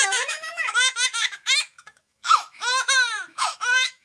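Baby laughing hard in repeated bursts of high giggles, with a short break about two seconds in before longer laughs resume.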